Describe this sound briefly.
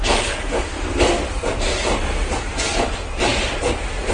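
Steam locomotive Nevada Northern 81 working past, with a constant low rumble and a run of sharp chuffs and clanks.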